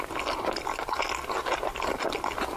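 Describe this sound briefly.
A crunchy taco shell being bitten and chewed: continuous crisp crunching and crackling.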